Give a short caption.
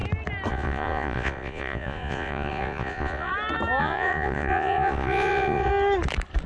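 People's voices talking and calling out, some syllables drawn out long, over a steady low rumble of wind on the microphone.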